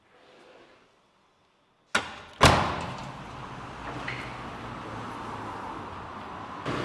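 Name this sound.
traffic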